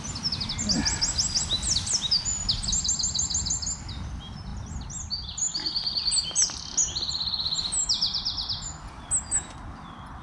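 Small songbirds singing in rapid, high trills and chirps, several songs overlapping, over a steady low rumble.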